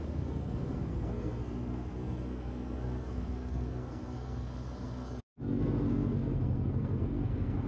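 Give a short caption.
Boat motor running steadily underway, with rushing wind and water noise.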